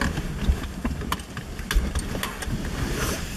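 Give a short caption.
Car cabin noise.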